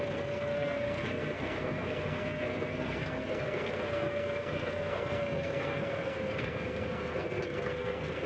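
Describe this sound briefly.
John Deere 5210 4x4 tractor engine running steadily under load while pulling a rotavator through the soil.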